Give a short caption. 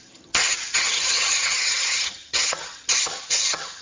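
Compressed air from a blow gun hissing into the K2 clutch-pack oil passage of a 09G automatic transmission case. First a blast.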